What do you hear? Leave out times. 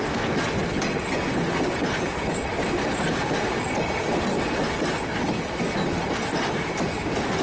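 Steam-hauled passenger train running along the line, heard from an open coach window close behind the locomotive: a steady rumble and clatter of wheels on the rails.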